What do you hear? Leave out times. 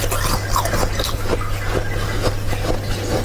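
Close-up biting and chewing of a chunk of slushy ice frozen in a water bottle: irregular crisp crunches and cracks all through, over a steady low hum.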